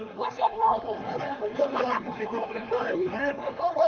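Several people talking at once: overlapping chatter of men's voices in a room.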